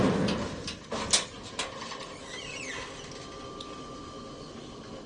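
A running engine cuts off about half a second in, followed by a few sharp clicks and knocks and then a quiet background.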